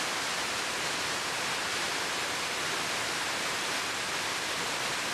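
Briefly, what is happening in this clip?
A multi-tiered waterfall pouring over stepped rock terraces, a loud, steady rush of water with no change in level.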